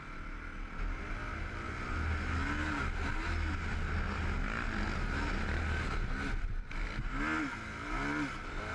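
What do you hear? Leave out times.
Can-Am DS450 quad's single-cylinder four-stroke engine at race pace, revving up and down as the throttle is worked over rough dirt. The throttle is chopped off briefly several times.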